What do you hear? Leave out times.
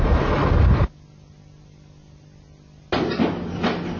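Vehicle running noise: a steady rumble with dense clatter and a low hum.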